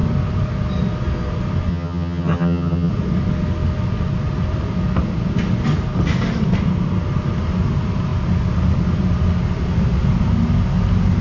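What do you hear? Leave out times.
City street ambience heard while walking.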